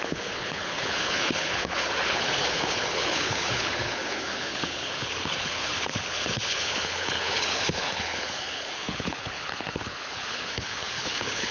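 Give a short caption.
Steady rain falling on wet pavement, with many sharp drop impacts close by. Now and then a car swells past, its tyres hissing on the wet road.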